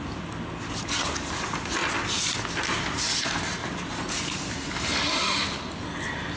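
Light scraping and rustling of a hand and paper over a notebook page, with scattered soft clicks and a longer rustle near the end.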